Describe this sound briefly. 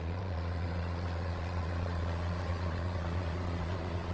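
Case IH 1455 XL tractor's diesel engine running steadily under load while pulling a reversible plough and packer through the soil.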